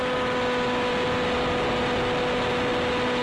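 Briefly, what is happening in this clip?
The motor and propeller of a small aircraft run steadily at an almost constant pitch, recorded very loud by a camera mounted on the airframe.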